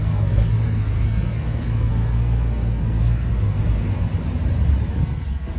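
Low, steady rumble of motor traffic on a town street.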